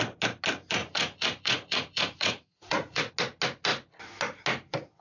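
Steel hammer striking in quick, even blows, about four a second, pressing a ball bearing into a plastic pulley housing that rests on a beech board. Partway through, the blows land on a steel punch held against the bearing. The run breaks off briefly twice.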